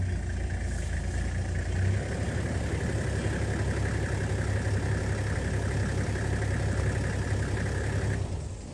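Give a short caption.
A vehicle engine running steadily with a low hum.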